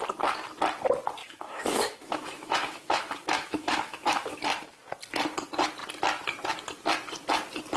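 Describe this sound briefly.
Close-miked eating.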